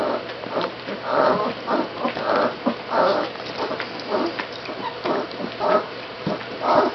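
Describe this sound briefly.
Shiloh Shepherd puppies and adult dogs making many short, irregular snuffling and squeaking sounds as the adult noses the pups.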